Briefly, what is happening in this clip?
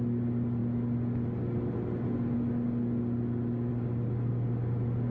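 Single-engine light airplane's piston engine and propeller heard from inside the cabin in flight: a steady, loud, deep drone with even overtones.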